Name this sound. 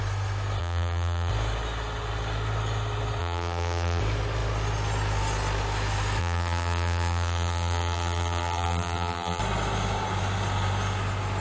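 tractor engine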